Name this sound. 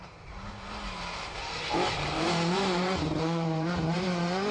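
rally car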